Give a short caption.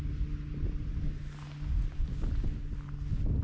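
Wind buffeting the microphone while a hiker runs down rocky ground, footsteps scuffing and knocking on stone.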